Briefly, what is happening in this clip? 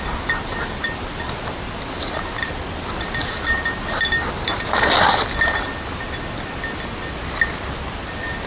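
Brush and dry weeds rustling and swishing as a hunter and springer spaniel push through thick cover, with faint metallic tinkling on and off. Late on comes a louder crash of brush.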